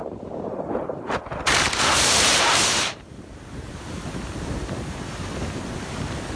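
Wind noise from the airflow around an Arcus glider in flight, rushing against the cockpit and the microphone. A louder hissing rush about two seconds in lasts roughly a second and a half.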